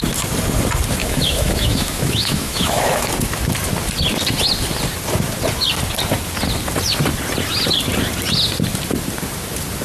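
Irregular soft footfalls on dry dirt, with small birds chirping repeatedly in short high calls.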